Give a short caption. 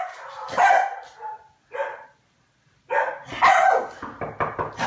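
Komondor dog barking.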